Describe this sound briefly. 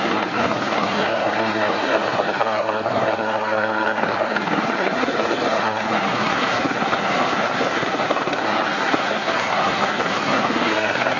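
RAF Puma twin-turbine transport helicopter flying in low and close: a steady, loud rotor and turbine noise with a thin high turbine whine.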